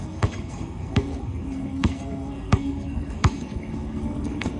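Basketball dribbled on an outdoor hard court: five sharp bounces, about one every 0.7 s, then the dribbling stops.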